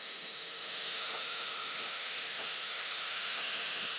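Diced tomatoes sizzling in a hot pot as they are scraped in from a cutting board: a steady, dense hiss that grows louder about a second in.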